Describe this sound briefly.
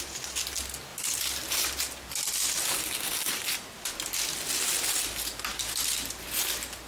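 Dry rose leaves and twigs rustling and crackling in quick, irregular crinkles as gloved hands strip the leaves off rose branches.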